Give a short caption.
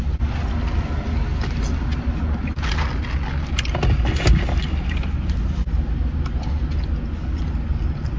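Steady low rumble of a parked car's idling engine, heard from inside the cabin.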